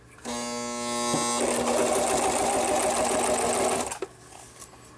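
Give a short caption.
Toyota RS2000 household sewing machine stitching through fabric at speed, freshly repaired.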